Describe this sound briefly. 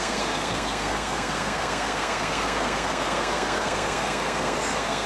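Steady outdoor background rush with faint short bird calls now and then.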